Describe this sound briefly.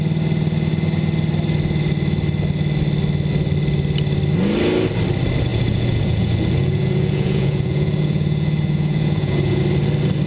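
Sportmod race car's V8 engine heard from inside the cockpit, running steadily at low revs, with three quick throttle blips.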